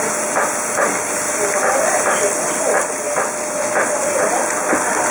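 Scotch fillet beef steaks sizzling on a hot barbecue grill plate: a steady hiss with scattered crackles and pops, as a steak is turned with metal tongs.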